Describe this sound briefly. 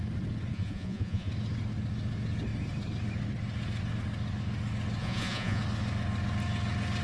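Diesel-electric locomotives of a Kansas City Southern de México freight train running steadily as they roll slowly past, the deep engine sound with a faint steady whine above it, growing gradually louder.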